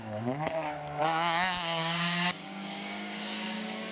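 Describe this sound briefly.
Peugeot 206 rally car's engine driven hard on a rally stage, its pitch climbing and dropping as the driver works through the gears and lifts off.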